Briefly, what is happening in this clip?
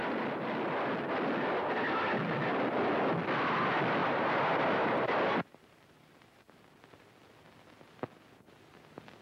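Cannon firing on an old film soundtrack.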